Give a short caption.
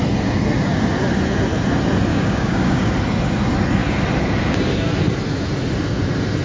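Steady rumble of a car driving along a road, heard from inside the moving car: engine, tyre and wind noise, strongest in the low range.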